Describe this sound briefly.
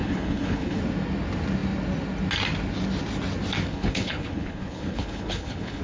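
A cloth rubbing over a round metal plate.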